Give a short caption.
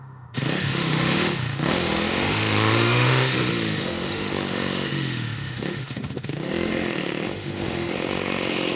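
Single-cylinder 150 cc motorcycle engine (Falcon Mexico 150) accelerating.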